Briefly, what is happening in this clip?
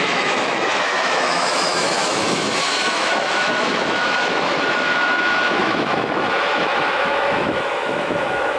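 Airbus A319 jet engines on landing approach, passing low overhead.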